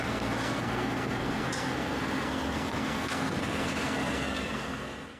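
Car driving, its engine hum and road noise heard from inside the cabin, with a few light clicks. The sound stops abruptly near the end.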